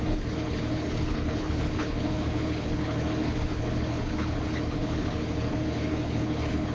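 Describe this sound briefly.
Cummins ISL9 diesel engine of a Nova Bus LFX city bus heard from inside the cabin, holding a steady drone with road and body noise as the bus drives along.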